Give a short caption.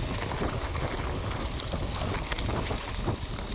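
Wind buffeting the microphone as a Trek Marlin 7 mountain bike rolls over a loose gravel road, its tyres crunching and the bike rattling in a steady stream of small crackles under a heavy low rumble.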